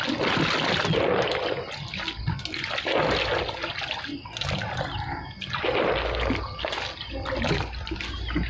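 Many farmed frogs stirring and splashing the water of a crowded frog pond, in uneven bursts of splashes that rise and fall.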